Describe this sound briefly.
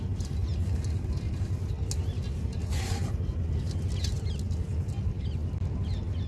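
A dry mud ball crumbled by hand into a basin of dust, with gritty crackling and the rustle of powdery soil running through fingers, in uneven spells with a few sharp clicks of breaking lumps. A steady low hum runs underneath.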